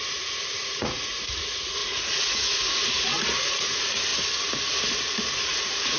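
Butter and blended onion sizzling in a hot multicooker bowl while being stirred with a wooden spatula, with small scraping ticks. A sharp knock about a second in, and the sizzle grows louder about two seconds in.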